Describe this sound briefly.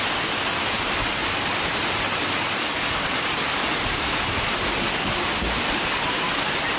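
Waterfall pouring steadily over a rock face into a pool, an even rushing noise.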